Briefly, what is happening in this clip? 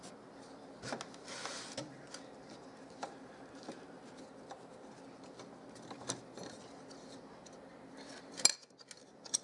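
Screwdriver clicking and scraping on small steel screws and a car stereo's sheet-metal case as the screws are backed out.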